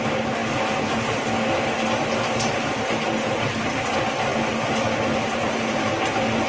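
Heavy rain falling steadily, an even hiss with a sharper drop tick now and then, over a faint steady hum.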